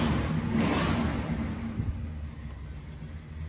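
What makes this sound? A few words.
car engine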